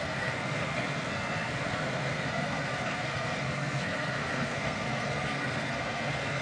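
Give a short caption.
A motor running steadily: an even hum with a hiss over it.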